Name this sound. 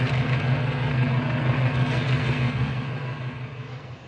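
car engine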